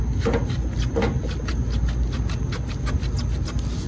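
Rubber coolant hose being twisted and worked off the thermostat housing outlet: a quick run of small creaks and clicks, with two louder squeaks about half a second and a second and a quarter in, over a steady low hum.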